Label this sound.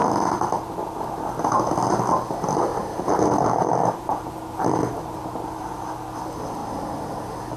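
breathing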